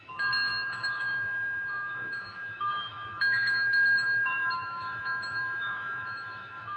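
Wind chimes ringing: a cluster of light strikes about half a second in and another just before the middle, their several high tones lingering and overlapping, with a few fainter strikes between.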